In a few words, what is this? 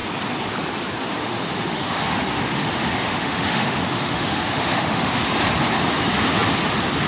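ocean waves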